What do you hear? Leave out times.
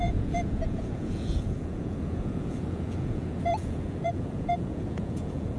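Metal detector beeping on a buried target read at about four inches deep: short beeps at one steady mid pitch, in clusters of two to five.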